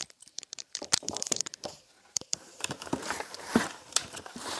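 Rummaging through a pile of handbags: irregular rustling with scattered clicks, knocks and crinkles as purses are pulled out and handled.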